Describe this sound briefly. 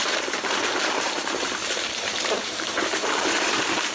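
Upright vacuum cleaner running as it is pushed over cardboard.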